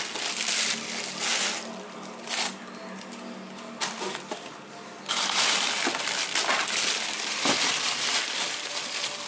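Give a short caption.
Clear plastic bag crinkling as it is handled and pulled off a woven bamboo basket.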